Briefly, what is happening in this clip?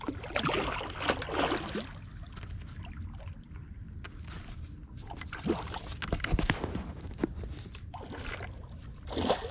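Water splashing and sloshing in several bursts as a hooked catfish thrashes at the surface close to the bank, over a steady low rumble.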